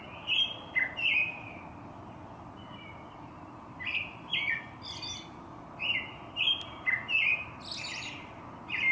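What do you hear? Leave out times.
Songbird singing.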